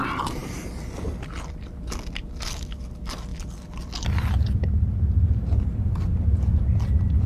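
Loud, crisp crunching bites into Pringles potato chips, a series of separate crunches over the first four seconds. After that a steady low rumble takes over.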